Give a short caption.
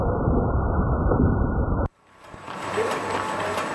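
Folder gluer running.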